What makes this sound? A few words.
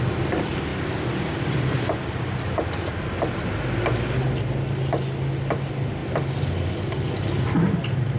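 motor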